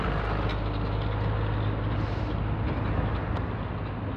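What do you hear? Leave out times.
A truck driving past on the road.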